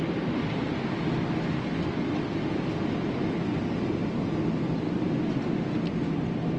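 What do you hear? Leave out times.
Steady in-flight cabin noise of a Boeing 777-300ER.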